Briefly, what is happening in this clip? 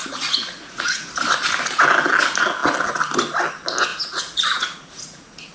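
Seven-week-old Labrador retriever puppies playing with plush toys: irregular chewing and mouthing noises with scuffling on the blanket and floor.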